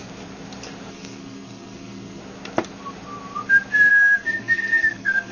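A man whistling a slow tune through pursed lips. It starts about three seconds in with a short click, then a string of held notes that mostly step upward in pitch.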